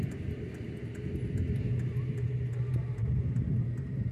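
Diesel tractor engine idling with a steady low hum.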